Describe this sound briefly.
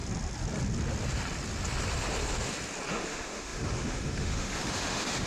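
Skis hissing and scraping over the snow on a downhill run, with wind buffeting the camera's microphone.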